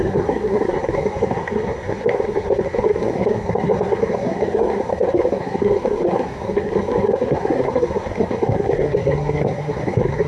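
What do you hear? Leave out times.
Muffled water noise heard underwater.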